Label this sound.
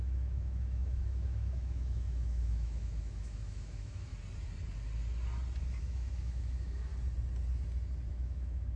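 car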